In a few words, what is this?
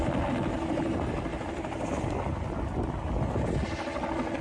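engine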